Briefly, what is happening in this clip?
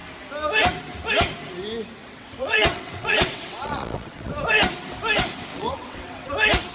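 Kicks and strikes smacking into Muay Thai pads, each hit with a short shouted call.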